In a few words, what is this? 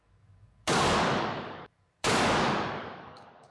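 shotgun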